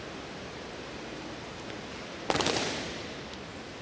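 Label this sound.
footsteps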